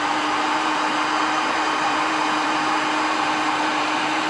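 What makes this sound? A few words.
heat gun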